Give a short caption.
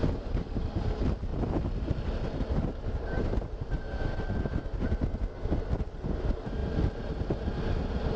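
Wind buffeting the microphone of a motorcycle cruising at highway speed, with the bike's engine running steadily underneath.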